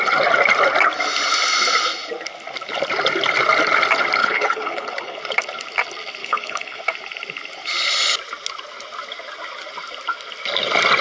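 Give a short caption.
Scuba diver breathing through a regulator underwater.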